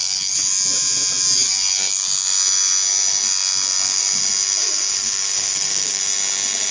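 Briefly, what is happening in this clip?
Pen-style rotary tattoo machine running with a steady high-pitched buzz while its needle lines a tattoo on skin.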